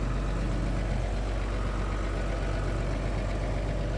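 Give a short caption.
Mercedes-Benz OH1521 bus's rear-mounted turbo-intercooled diesel engine idling steadily, heard up close at its open engine compartment.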